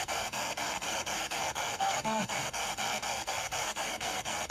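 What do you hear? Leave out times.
Spirit box sweeping through radio stations.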